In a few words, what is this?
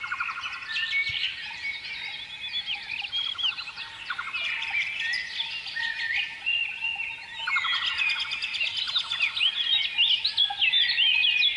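bird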